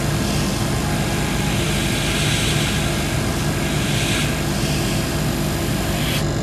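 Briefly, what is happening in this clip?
Airbrush spraying paint with a steady hiss of air.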